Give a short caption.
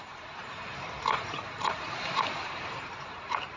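Kitchen knife chopping green chili and coriander on a wooden cutting board.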